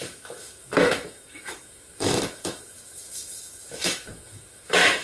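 Italian seasoning shaken from a spice shaker bottle onto raw chicken in about five short shakes, the last one the loudest.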